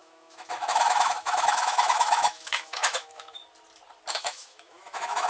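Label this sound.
hand plane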